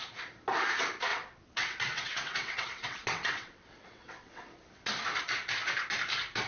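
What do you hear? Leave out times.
A timber board tamped over and over on freshly laid limecrete to compact it.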